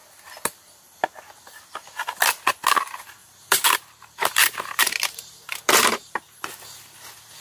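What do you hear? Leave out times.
Irregular sharp snaps and tearing sounds, singly and in quick clusters of two or three, as material is cut or broken by hand.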